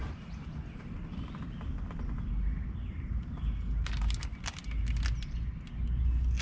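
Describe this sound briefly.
Wind rumbling on the microphone, with a run of short crackles and clicks from hands handling small items on a metal table.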